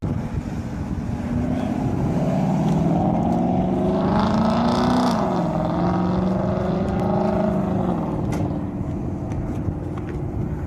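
Shelby Mustang's V8 engine running hard under acceleration, its pitch climbing, dropping sharply at an upshift about five and a half seconds in, climbing again, then falling away as the throttle comes off.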